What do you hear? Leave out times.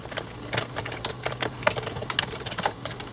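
Typing on a computer keyboard.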